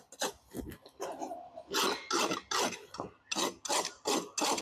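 Farrier's rasp scraping across a horse's hoof wall in quick back-and-forth strokes, about two or three a second, filing down the nail clinches so the old shoe can be pulled.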